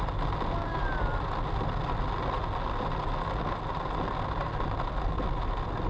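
Steady rumble and hiss of a car driving on wet roads in heavy rain, heard from inside the cabin.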